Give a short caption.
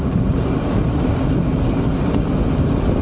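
Steady wind rushing over the microphone of a camera on a moving bike, a continuous deep rumble with no breaks.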